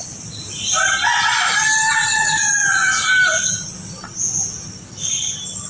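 A rooster crows once, one long call lasting about two and a half seconds that starts about half a second in, over the steady high chirping of insects.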